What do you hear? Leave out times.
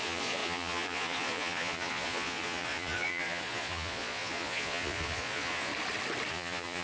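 Shallow forest brook running over stones, a steady rushing trickle.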